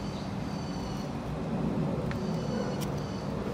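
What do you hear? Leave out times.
Outdoor background: a steady low hum with faint, short high-pitched tones recurring throughout, and a few light clicks scattered through it.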